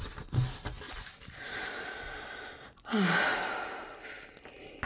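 A woman draws a long breath in and then lets it out as a loud sigh about three seconds in, with a brief voiced tone that falls in pitch: a nervous breath taken before reading a love letter aloud.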